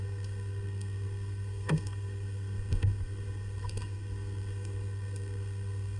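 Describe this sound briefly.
Computer mouse clicking.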